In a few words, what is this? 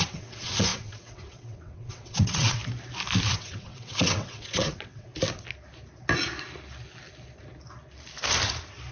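knife chopping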